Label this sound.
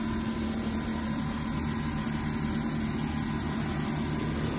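boat engine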